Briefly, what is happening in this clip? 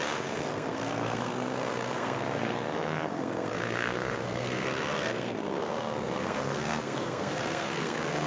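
A pack of racing motorcycles' engines revving and passing, many engine pitches rising and falling over one another.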